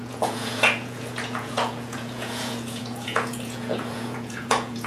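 Bullmastiff puppy chewing a frozen chicken wing: irregular crunching clicks of the bones, about six sharp ones spaced unevenly, over a steady low hum.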